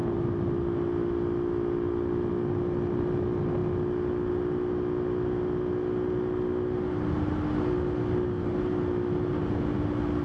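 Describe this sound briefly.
Motorcycle engine, a 250 bored out to 288 cc with an oversized carburettor, cruising steadily at highway speed during its break-in, with wind rumbling on the microphone.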